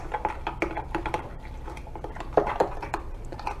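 Spoon stirring flour into water in a glass Pyrex measuring cup, mixing a flour slurry for thickening. It makes a run of light, irregular clinks and taps against the glass, several a second.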